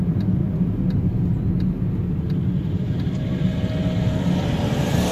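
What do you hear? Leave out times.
Steady low engine and road rumble heard inside a small car's cabin as it is driven.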